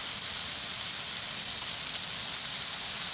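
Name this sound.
frying fish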